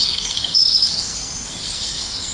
Genappe, Belgique - Woods
Sound of the nature in a bucolic landscape, distant calls from the birds.
Genappe, Belgium, 9 April 2017